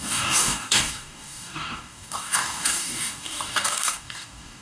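Stiff protective release paper of a diamond painting canvas rustling as it is unrolled and flattened by hand, with sharp crackles about a second in, near three seconds and at four seconds.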